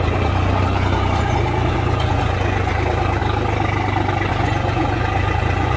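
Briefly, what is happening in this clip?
Swaraj 735 FE tractor's three-cylinder diesel engine running steadily under load as it pulls a tine cultivator through wet soil.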